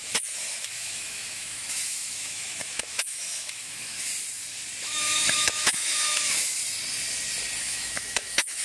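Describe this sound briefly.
Hitto pneumatic self-vacuum blind rivet gun running on compressed air: a steady hiss from its mandrel-suction vacuum.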